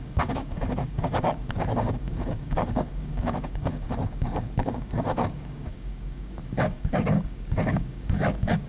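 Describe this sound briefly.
A pen scribbling: quick, irregular scratchy strokes in runs, with a couple of brief pauses.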